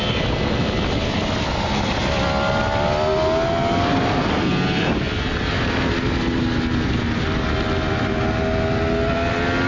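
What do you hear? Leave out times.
Yamaha R1's inline-four engine at racing speed, its pitch climbing under hard acceleration and dropping back several times as it shifts and brakes for corners. Heavy wind noise over the onboard microphone.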